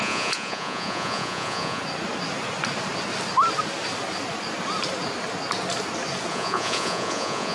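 Forest ambience: a steady background hiss with a faint, evenly repeating high tick, several sharp clicks, and two or three short chirps, the loudest chirp about halfway through.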